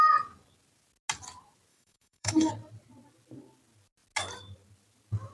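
A cat meows once, one long, steady call lasting about a second. A spoon then clinks a few times against the steel serving plate and glass bowls.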